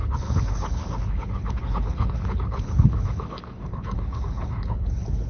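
Dog panting steadily, a fast, even rhythm of soft breaths in and out.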